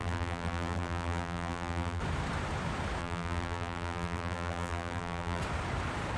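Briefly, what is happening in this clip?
Steady street and traffic noise as a tram rolls slowly in and stops at the platform.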